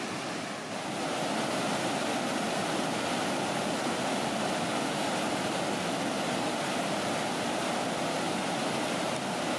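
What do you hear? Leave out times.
Water rushing over the Werra river weir in a steady roar of white water.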